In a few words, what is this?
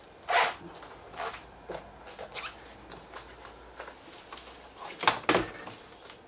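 handling noise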